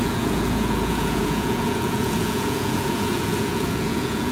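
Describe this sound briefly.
Ghevar batter deep-frying in ghee inside ring moulds in a wide kadai: a steady bubbling sizzle.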